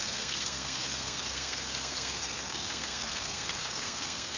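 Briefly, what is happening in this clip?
Heavy rain pouring down steadily, a dense even hiss of countless drops with no let-up.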